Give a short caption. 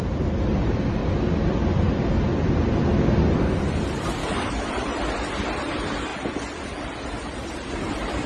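Tornado wind rushing and buffeting a phone's microphone in a loud, steady roar of noise.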